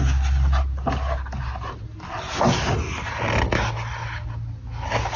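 Pages of a hardcover picture book being handled and turned: soft paper rustling, with one sharper page turn about two and a half seconds in.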